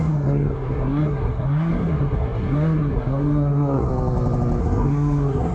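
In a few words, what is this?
snowmobile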